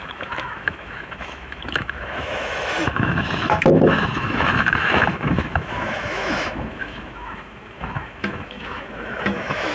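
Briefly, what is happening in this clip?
Fingers mixing rice and curry on a steel plate: soft scrapes and small clicks.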